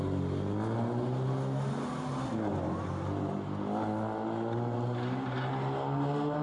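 Aston Martin DB5 stunt car and a motorcycle accelerating hard away from a standstill. The engines rev up sharply at the start, their pitch climbs, dips about two seconds in as a gear changes, then climbs again and holds.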